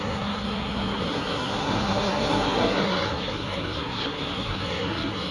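Street traffic noise with a vehicle engine running: a steady hum whose tone rises briefly about one and a half to two and a half seconds in.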